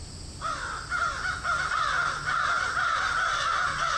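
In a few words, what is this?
animal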